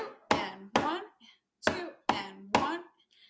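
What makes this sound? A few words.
drum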